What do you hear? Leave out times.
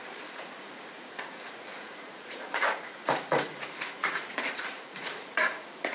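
Plastic spatula scraping and tapping against a skillet as ground beef is broken up and stirred.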